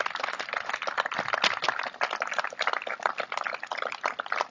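Audience applauding, many hands clapping at once, steadily.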